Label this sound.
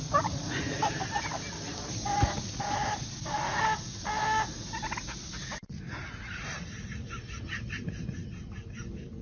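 turkey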